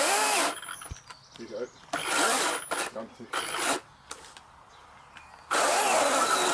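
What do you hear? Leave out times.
A chainsaw cutting through a thick tree branch, its motor whine dipping and shifting in pitch as the chain bites. It stops and restarts several times between bursts of cutting.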